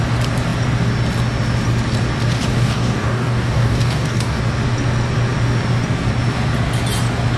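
Steady ventilation hum in a commercial kitchen, with a low droning note, and a few faint light taps and paper rustles as hands press parchment paper down on a cutting board.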